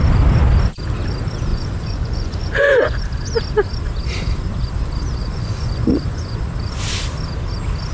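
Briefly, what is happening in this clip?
Campsite ambience.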